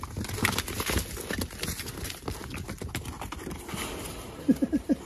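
Piglets moving about a dirt pen: scattered light clicks and scuffs of their trotters and rooting, then a quick run of about half a dozen short grunts near the end.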